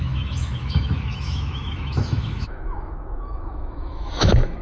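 Songbirds chirping and singing over a steady low rumble, then a sharp knock about four and a half seconds in and a lighter one just before the end.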